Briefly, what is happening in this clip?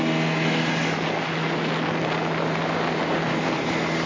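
Motorboat engine running steadily at speed with water rushing past the hull.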